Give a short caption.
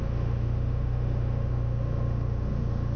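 Boat outboard motor running steadily.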